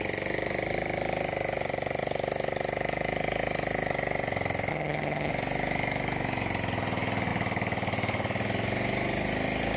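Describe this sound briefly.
Small engine of a homemade 4x4 mini rock crawler running steadily right after being started, with its drivetrain turning the wheels while the machine is raised on supports.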